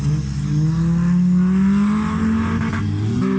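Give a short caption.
Several autocross cars racing on a dirt track, their engines revving hard, with the pitch climbing and dropping again and again through gear changes as they slide around a bend. More than one engine is heard at once.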